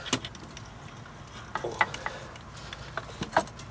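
Sharp metallic clicks and knocks as a Vortech supercharger and its mounting bracket are handled and pushed into place against the engine, about half a dozen taps spread through, over a low steady hum.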